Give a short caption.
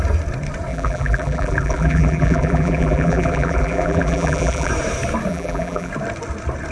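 Scuba regulator breathing heard underwater through a camera housing.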